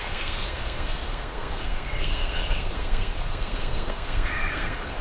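Small birds chirping and trilling, with short high calls scattered through and a buzzy note about two and a half seconds in and again about four and a half seconds in, over a steady low rumble.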